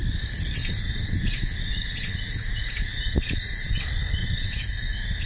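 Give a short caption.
Evening chorus of calling frogs or insects.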